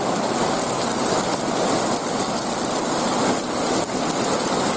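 Heavy rain falling onto shallow standing water and wet pavement, a dense, steady patter and hiss.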